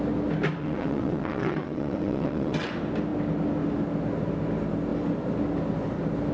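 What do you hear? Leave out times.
JCB 3DX backhoe loader's diesel engine running steadily under load as the backhoe arm digs, with a strong steady hum. A few sharp metallic clanks from the bucket and arm break through now and then.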